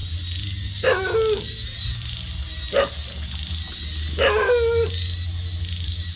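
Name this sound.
dog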